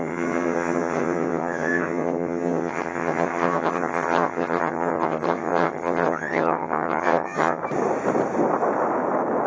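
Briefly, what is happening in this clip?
Busy beach ambience: a crowd of bathers talking and calling.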